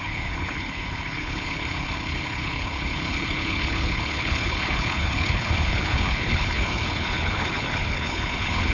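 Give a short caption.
Yamaha WR250X's single-cylinder four-stroke engine running while the motorcycle is ridden, with a steady rushing noise over it.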